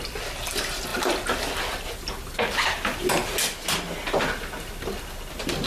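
Scattered light taps and clicks of a thin cedar plank being handled and set against a wooden canoe hull, with several sharper knocks a little past the middle.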